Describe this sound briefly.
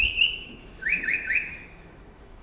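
Recorded bird chirps played as a train-station stair-location cue for vision-impaired travellers.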